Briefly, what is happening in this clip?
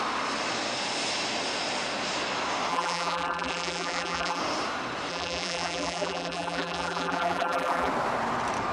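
Boeing 777F's twin GE90 turbofans at takeoff thrust.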